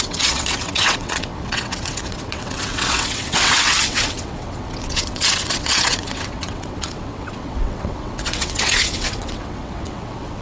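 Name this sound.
card pack wrapper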